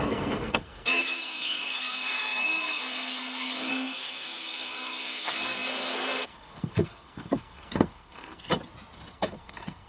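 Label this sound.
pencil marking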